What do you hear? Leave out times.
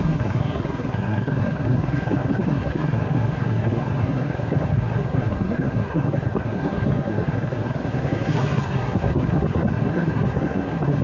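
A motor vehicle engine running steadily, with wind rushing over the microphone, as if recorded while riding along a road.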